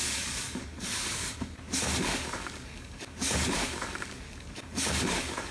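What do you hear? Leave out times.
Hands pressing, squeezing and kneading thick slime, giving a dense run of irregular crackles, pops and squishes.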